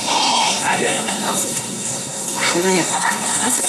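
People's voices calling and shouting, with a high, drawn-out call about half a second in and more calls around three seconds in.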